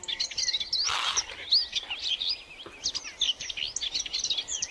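Small birds chirping busily and continuously, many quick high chirps overlapping. A single sharp crack sounds about a second in.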